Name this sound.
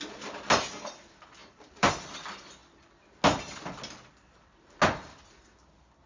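sledgehammer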